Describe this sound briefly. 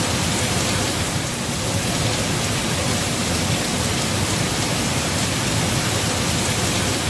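Heavy rain falling steadily, a dense even hiss.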